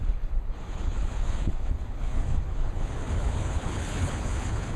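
Rough surf crashing and washing over the boulders of a rock jetty, swelling in a hiss of spray about three and a half seconds in. Strong wind buffets the microphone with a heavy rumble throughout, and there is a single short knock about one and a half seconds in.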